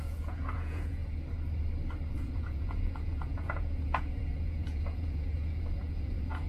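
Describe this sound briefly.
Light clicks and a couple of sharper knocks from a mirrorless camera and a small infrared remote being handled on a tabletop, over a steady low hum.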